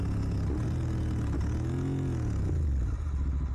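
Royal Enfield Continental GT 650 parallel-twin running through a Red Rooster aftermarket exhaust while riding. About two seconds in, a rev rises and falls, and near the end the engine drops to a lower, uneven beat as the throttle comes off.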